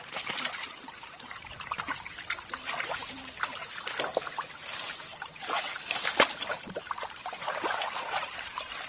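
Shallow rocky stream water trickling, with irregular small splashes as hands and bare feet move through it and among the stones.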